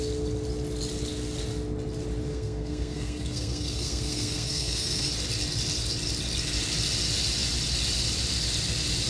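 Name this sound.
water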